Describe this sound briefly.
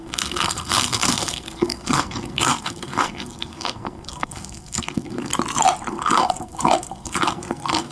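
Crispy battered fried chicken drumstick being bitten and chewed close to the microphone: the crust crunches with dense crackles throughout.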